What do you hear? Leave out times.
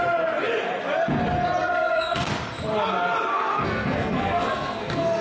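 Volleyball rally in a reverberant sports hall.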